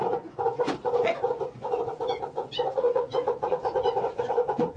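Domestic fowl clucking in a steady run of short, quick calls.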